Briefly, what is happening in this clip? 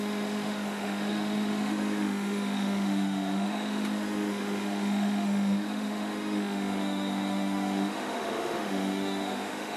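Shark Powered Lift Away NV681UKT bagless upright vacuum cleaner running on carpet: a steady motor hum with a thin high whine over the rush of air. Its tone shifts a little as the powered floor head is pushed and pulled over the carpet.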